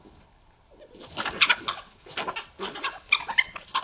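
European badgers fighting: harsh, squealing cries in quick repeated bursts, starting about a second in, as one badger is attacked and bitten.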